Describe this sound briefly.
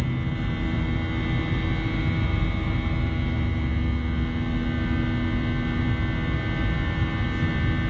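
Airbus A320's jet engines running at climb power, heard inside the cabin: a loud, steady rumble with several steady whining tones above it.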